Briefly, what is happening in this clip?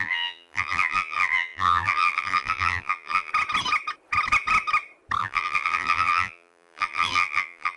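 Common moorhen calling, played as a hunting lure call: a few longer, wavering notes.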